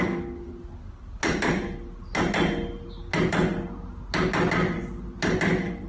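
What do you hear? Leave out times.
Soft-face hammer striking a socket that drives a bearing into a Toyota Landcruiser's front axle housing.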